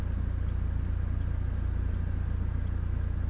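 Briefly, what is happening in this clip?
Steady low rumble of road and engine noise inside a Subaru WRX's cabin while driving.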